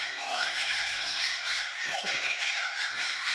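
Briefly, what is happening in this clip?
Laughing kookaburra giving its laughing call, a long unbroken run of rapid repeated notes.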